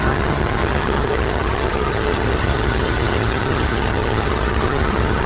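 Fishing boat's engine running steadily and loud: a constant, deep drone that does not change.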